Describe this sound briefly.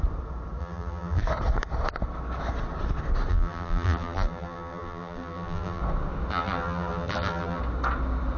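A steady low rumble of ship's machinery on deck.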